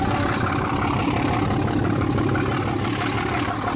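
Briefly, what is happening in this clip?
Class 37 diesel locomotive 37906's Ruston RK270T engine working hard as it pulls away, heard from a coach of its train, with a regular beating rhythm.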